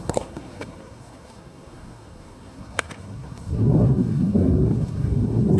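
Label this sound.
baseball mitt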